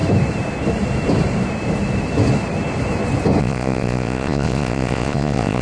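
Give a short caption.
On-board running sound of a JR 103 series electric train, heard from inside the car: a steady rolling rumble.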